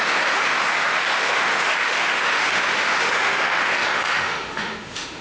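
Theatre audience applauding, dying away about four seconds in.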